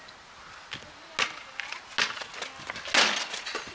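A basketball bouncing on a hard court: about six sharp bounces at uneven intervals, the loudest about three seconds in.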